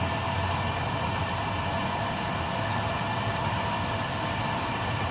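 Steady running noise of a moving intercity passenger train heard from inside its rear end: an even rumble and hiss of wheels on rail, with a few faint steady tones and no separate knocks.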